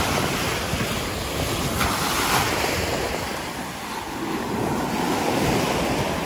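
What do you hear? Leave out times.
Small sea waves breaking and washing up a sandy beach in foam.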